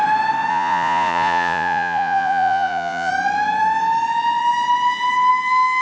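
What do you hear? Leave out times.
Siren of a 1989 Hahn fire engine running hot.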